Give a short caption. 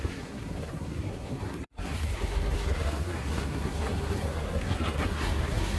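Wind rumbling on the microphone over open sea water lapping.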